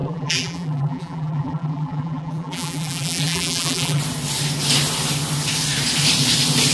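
Handheld shower turned on about two and a half seconds in, its water spraying with a steady hiss, over a steady low hum; a couple of faint clicks come before it.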